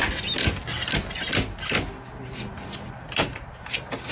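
Irregular short clicks and scrapes from a cat stuck between the panes of a sash window, shifting against the glass and frame. There are about eight sharp ticks over a few seconds, unevenly spaced.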